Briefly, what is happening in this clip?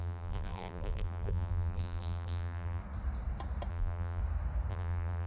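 Birds chirping in short high calls over a steady low rumble.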